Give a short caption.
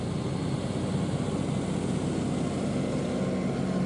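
Fendt 826 Vario tractor running steadily under load, driving a front-mounted spading machine and a rear precision seeder through the soil.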